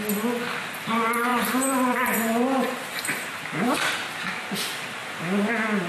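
Maltese dogs play-fighting, growling and grumbling in two long wavering bouts, with a short higher cry about three and a half seconds in.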